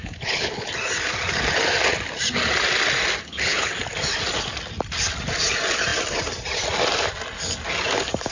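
Toy 4x4 RC rock crawler trucks driving over wet mud: small electric motors and gears whirring while the tyres churn through the mud, uneven in level, with a few brief clicks.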